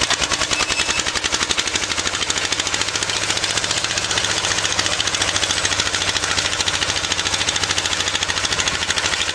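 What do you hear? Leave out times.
John Deere Model MC crawler dozer's two-cylinder engine working under load as the crawler ploughs rough ground, its exhaust a fast, even popping beat.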